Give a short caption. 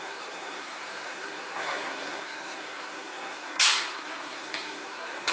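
War-era Kearney & Trecker 2H milling machine running with a steady hum.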